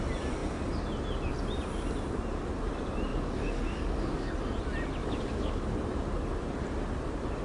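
Steady low outdoor background noise with faint, quick bird chirps scattered through it.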